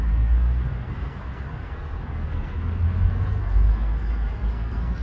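Low outdoor rumble that swells and eases, with a fainter hiss above it and no single distinct event.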